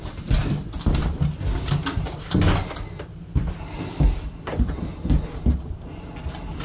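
A spaniel's claws clicking and tapping irregularly on a laminate floor as it trots along, mixed with a person's footsteps.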